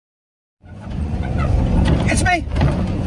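Silence for about a second, then the steady low drone of a moving van's engine and road noise heard from inside the cab, with brief bits of voice.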